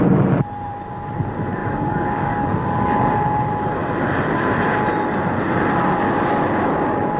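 English Electric Canberra jet's twin Rolls-Royce Avon turbojets in flight: a steady rush of jet noise with a high, steady whine, coming in abruptly about half a second in.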